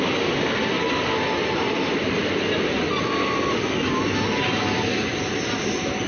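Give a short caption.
Passenger train coaches rolling past along a platform, with the steady noise of wheels on the rails.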